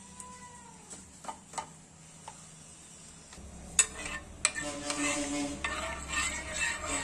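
Melting ghee being stirred in a non-stick kadai with a metal spoon, which scrapes and clicks against the pan over a light sizzle. The stirring starts about three and a half seconds in, with two sharp clicks, after a quieter stretch.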